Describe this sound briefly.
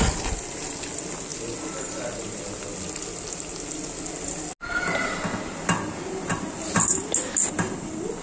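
Chicken curry sizzling in a pan while it is stirred, a faint steady hiss with scattered knocks and scrapes of the spatula against the pan.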